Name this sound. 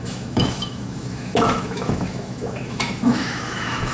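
metal parts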